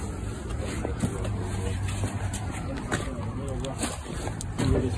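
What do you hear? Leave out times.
A low steady rumble with faint voices in the background and a couple of short clicks.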